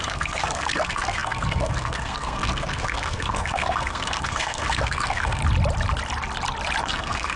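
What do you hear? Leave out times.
Underwater water noise: a steady fizzing, crackling trickle of water and bubbles, with a few low thumps.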